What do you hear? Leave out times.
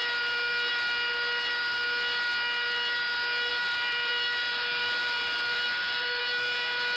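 Small electric router held upside down, running at full speed with a loud steady whine while the edge of a chrome-plated metal guitar bridge is trimmed against its bit.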